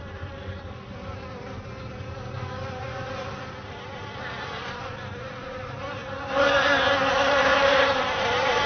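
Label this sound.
fly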